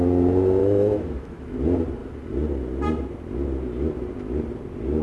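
Kawasaki ZX25R's inline-four engine running at steady, slightly rising revs, then dropping to a low, uneven rumble about a second in as the throttle is closed and the bike rolls in slowly. A short high-pitched tone sounds about three seconds in.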